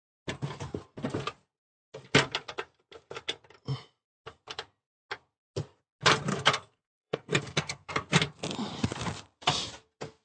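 A Suburban SDS2 drop-in glass cooktop with stainless trim being seated and shifted by hand in its countertop cutout: a string of irregular knocks and thunks, with a few short scraping stretches.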